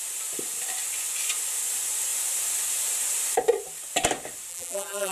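Breadcrumbs being tipped from a food-processor bowl into a mixing bowl of chopped nuts, a soft steady rustling hiss for about three and a half seconds. Then come sharp knocks as the processor bowl is put down, and near the end a brief steady hum-like tone.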